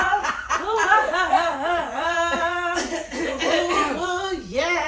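Several people laughing together in repeated peals of laughter.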